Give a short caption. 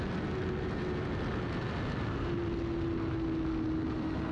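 Sport motorcycle engine pulling through the bends, its note rising and falling again and again as the throttle opens and closes, under heavy wind rush on the microphone.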